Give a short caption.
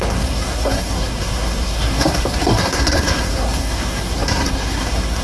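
Wooden spatula knocking and scraping against an aluminium pot as onions and ground spices are stirred in hot oil, over a low, steady frying sizzle. The knocks come at irregular times, in small clusters.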